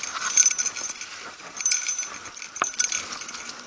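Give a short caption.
Mountain bike rattling along a bumpy dirt singletrack: a constant metallic jangle from the bike's loose parts, with scattered sharp knocks as the wheels hit bumps.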